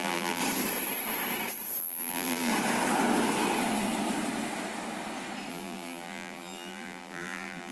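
LHB coaches of an express train rolling through at speed, wheels running over the rails with a thin high whine, and a brief louder clatter about one and a half seconds in. The last coach, a luggage van, passes about halfway through, and the rolling noise then fades as the train moves away.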